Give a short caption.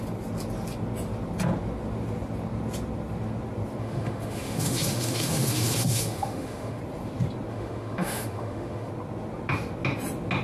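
Kitchen knife chopping a red onion on a wooden cutting board.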